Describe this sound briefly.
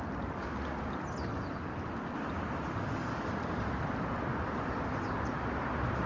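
Steady hum of road traffic, with a few faint, brief high chirps here and there.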